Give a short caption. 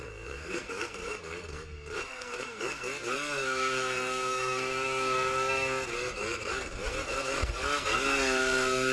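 Honda TRX250R quad's two-stroke single-cylinder engine running at low revs.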